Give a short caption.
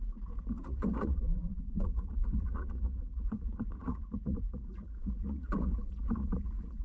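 Small fishing boat on the water: irregular knocks and splashes against the hull, over a steady low rumble.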